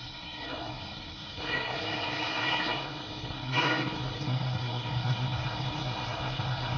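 Diesel locomotive horn of a WDP4 hauling the train: a faint short note, then a long blast of about a second and a half, then a short sharp blast, over the steady low rumble of the running train.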